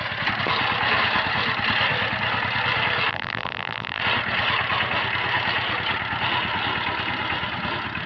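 Two-wheel power tiller's single-cylinder diesel engine running steadily under load with a fast, even chugging while it pulls a loaded trailer. It grows slightly fainter near the end.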